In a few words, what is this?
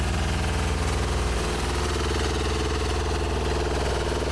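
bomb loader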